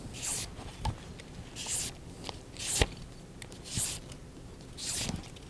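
Sandpaper being drawn by hand over a new saxophone neck cork: a handful of short, faint rasping strokes about a second apart. The cork is being thinned because it is still too tight for the mouthpiece.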